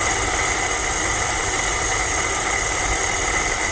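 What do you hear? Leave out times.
Small electric motor whirring steadily as it drives a homemade miniature lentil-hulling machine through a string belt, with a high whine.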